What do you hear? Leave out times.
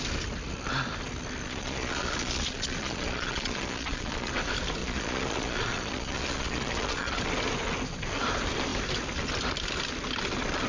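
Mountain bike ridden along a dirt trail: steady wind rumble on the microphone with tyre and trail noise.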